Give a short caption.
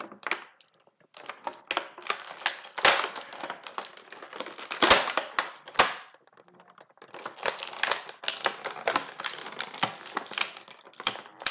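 Stiff plastic and cardboard action-figure packaging crackling and clicking as it is pulled and pried at by hand, in long runs of rapid crackles with short pauses between. The packaging is proving hard to open.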